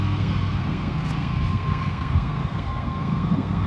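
Ferris zero-turn mower's engine running steadily as it mows, a low even hum with a faint steady whine above it.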